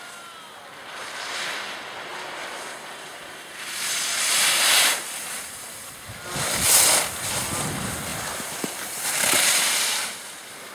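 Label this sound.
skis on snow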